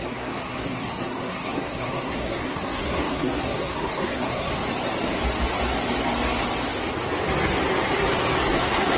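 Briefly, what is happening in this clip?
1934 Lionel tinplate work train running on its track: the electric motor whirs and the wheels rattle over the rails in a steady noise, with a low steady hum underneath.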